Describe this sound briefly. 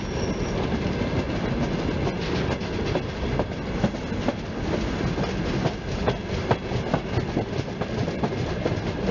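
Freight train of hopper and open wagons rolling past close by: a loud, steady rumble with continuous clickety-clack of wheels over rail joints.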